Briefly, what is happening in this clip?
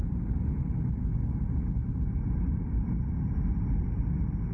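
Steady low roar inside a jet airliner's cabin on approach to landing: engine and airflow noise heard from a window seat, with a faint steady high whine.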